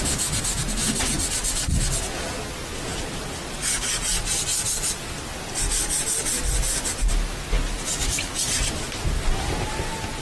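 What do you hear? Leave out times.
Fingertips rubbing chalk pastel into paper.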